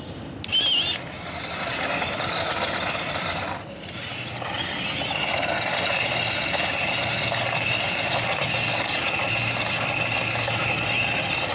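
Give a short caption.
Small electric motors and plastic gears of a toy 4x4 RC stunt car whirring as it drives, starting and stopping in spurts.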